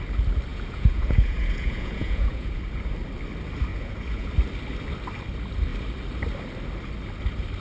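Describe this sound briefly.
Water rushing and splashing past the hulls of a Hobie Wave catamaran under sail, with uneven low buffeting and a few sharp knocks or slaps.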